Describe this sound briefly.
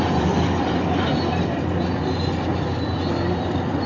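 Heavy diesel engines of construction machines running.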